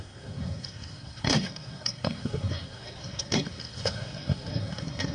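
Stunt scooter clattering on concrete: a loud clack with a brief ring about a second in, a second sharp clack about two seconds later, and lighter knocks between, over the low rumble of wheels rolling.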